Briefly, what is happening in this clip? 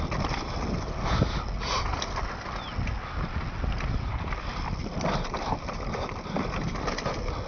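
Mountain bike running fast down a dry dirt trail. Tyre rumble and wind noise on the bike-mounted or helmet camera's microphone carry on throughout, with frequent clicks and knocks as the bike rattles over rocks and roots.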